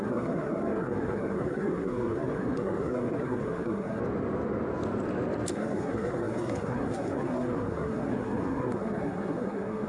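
Steady industrial roar from a nearby plant, a constant jet-like background noise.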